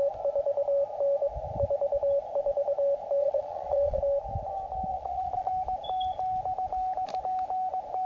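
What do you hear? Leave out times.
Morse code (CW) received on a portable amateur radio transceiver: one station keying a steady tone.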